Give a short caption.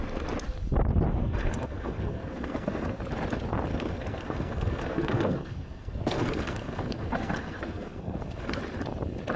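Rocky Mountain Altitude mountain bike descending a dirt singletrack: tyres rumbling over dirt and roots, with a steady run of knocks and rattles from the chain, suspension and frame over the bumps.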